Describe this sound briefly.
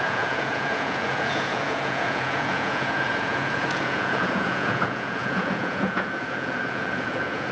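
Tatra T3 tram running, heard from inside the passenger saloon: a steady rumble from the wheels and running gear.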